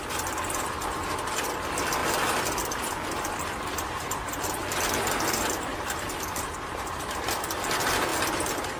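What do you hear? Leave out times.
Small DC motors driving a miniature bucket conveyor belt and a vibrating wire-mesh sieve, running steadily with a dense mechanical rattle as sand and small stones shake on the screen.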